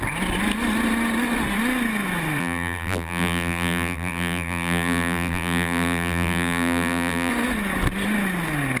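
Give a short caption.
Small two-stroke engine of a 1/5-scale gas RC buggy racing on a dirt track, revving up and down over and over as the throttle is worked.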